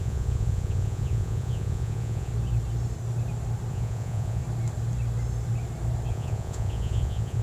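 Outdoor background: a steady low hum and a thin, constant high whine, with scattered faint bird chirps.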